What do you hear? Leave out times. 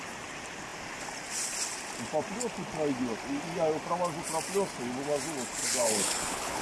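Steady rush of water from a shallow river riffle, faint and even.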